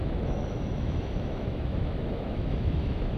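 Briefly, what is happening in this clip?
Wind buffeting the microphone of a camera on a moving bicycle.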